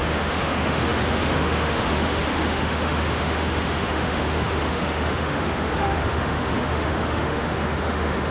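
Steady rushing noise of ocean surf, even and unbroken.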